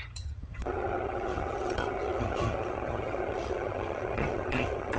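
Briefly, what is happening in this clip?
Macadamia nut shells being pried open with a knife on a wooden board: irregular sharp cracks and clicks as the shells pop, with knife and shell knocking against the board.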